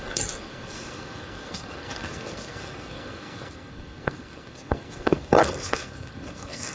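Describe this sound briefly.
Metal tent stakes being hammered into gravelly ground: a few scattered knocks.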